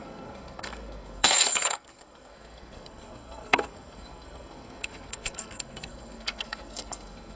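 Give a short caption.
Antique French mantel clock being handled, with irregular clicks and knocks on the case and movement.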